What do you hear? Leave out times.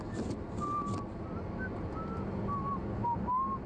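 Car interior road and engine noise while driving: a steady low hum and rumble. A string of short, high single-pitched notes comes and goes over it.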